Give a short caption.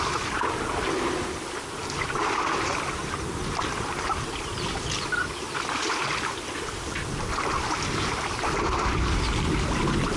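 African elephants drinking at a waterhole: irregular splashes and slurps of water as trunks draw it up and squirt it into mouths.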